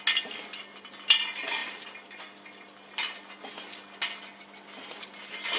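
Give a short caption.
Pago Systems 100 labelling machine running with a steady hum, under frequent irregular clinks and knocks of glass containers bumping together as they ride the conveyor. A few of the clinks are sharp and loud.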